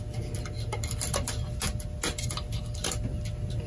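Light, irregular clicks and taps: rubber bands being pulled off a freshly glued wooden clock case and the case being handled.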